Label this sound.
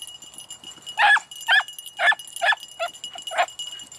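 dog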